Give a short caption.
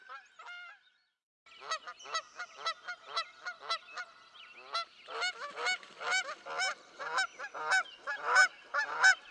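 A flock of geese honking.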